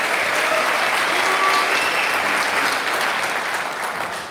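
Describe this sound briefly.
Audience applauding.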